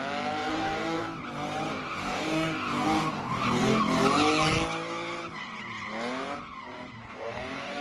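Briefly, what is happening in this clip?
BMW E46 3 Series doing donuts: the engine revs up and falls back over and over while the rear tires squeal and skid.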